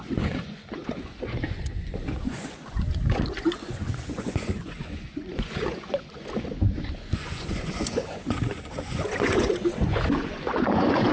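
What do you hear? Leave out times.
Wind buffeting the microphone over water lapping and slapping against a small boat's hull, with scattered knocks and bumps on the boat.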